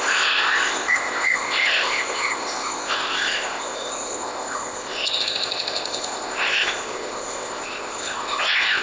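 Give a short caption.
Tropical forest birds calling.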